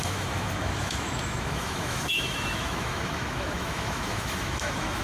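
Steady low rumble and hiss of street traffic and running engines, with a short high beep about two seconds in.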